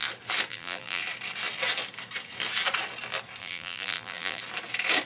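Inflated white 160 latex modelling balloon being handled as its two ends are tied together: dense, irregular rubbing and scratching of latex on fingers and latex.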